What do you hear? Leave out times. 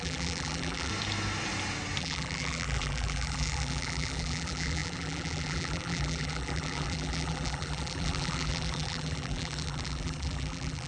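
Caterpillar D7 bulldozer's diesel engine running under changing load, its pitch and loudness rising and falling.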